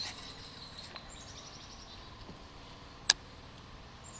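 Baitcasting reel's spool whirring for about a second as a lure is cast, then a single sharp click of the reel a little over three seconds in as the retrieve begins. Birds chirp in short stepped phrases in the background.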